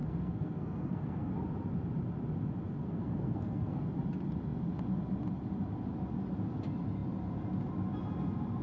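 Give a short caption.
Steady cabin noise inside a Boeing 767-300 in flight: the deep, even rumble of engines and airflow, unbroken throughout.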